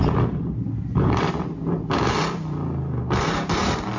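Ford Mustang's aftermarket exhaust as the engine is revved in place: five quick blips of the throttle, the last two close together, each dropping back toward idle.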